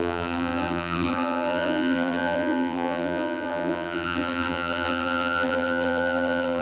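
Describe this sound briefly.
A car doing donuts: its engine is held at high revs that rise and fall over and over while the tyres screech as they spin and slide.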